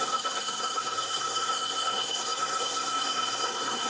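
Small lathe-mill-drill turning a rusty cast-iron car brake rotor, the lathe bit cutting across the rotor face. The rotor rings with a steady high tone over the scrape of the cut and the hum of the machine.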